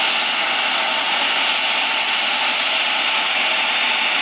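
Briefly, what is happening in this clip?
Embraer E170's General Electric CF34 turbofan engines running with a steady jet whine and rush.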